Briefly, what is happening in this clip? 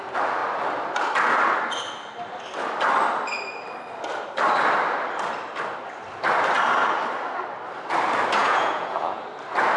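A squash rally.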